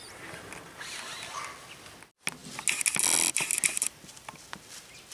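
Crackly rustling. After a brief dropout, a loud burst of it lasts about a second, with fainter scattered rustles around it.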